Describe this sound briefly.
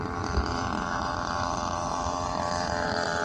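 Spitfire-type propeller aircraft flying past.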